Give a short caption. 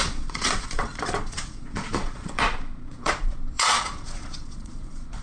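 Cardboard box and metal trading-card tin being handled and opened, with irregular clacks and knocks and papery rustling.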